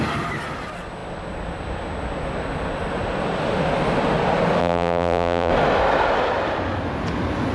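A freight train passing, with a continuous rumble of wheels and wagons that swells to its loudest about four and a half to five and a half seconds in, then eases. A faint steady high whine is heard from about half a second in.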